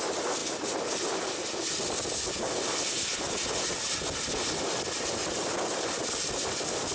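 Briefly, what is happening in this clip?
Welsh Highland Railway narrow-gauge Garratt steam locomotive giving off a steady hiss and roar of steam.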